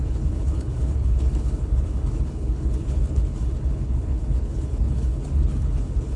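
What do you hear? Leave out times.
Car driving along a paved street, heard from inside the cabin: a steady low rumble of engine and tyres, with a few faint clicks and rattles.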